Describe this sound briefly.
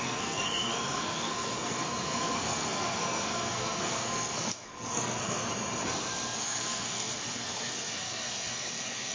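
Bryant high-speed spindle running on the test bench during its final run-off test.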